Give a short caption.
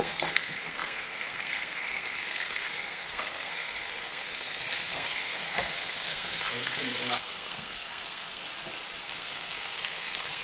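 Seasoned chicken breasts and thighs frying in hot oil in a skillet over high heat. The sizzle starts suddenly as the first piece goes into the pan and keeps up steadily, with scattered crackles and pops.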